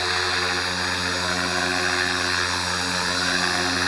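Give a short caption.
Align T-Rex 450 Pro electric RC helicopter in flight: its rotor blades and electric motor make a steady whirring whine that grows louder as it comes closer.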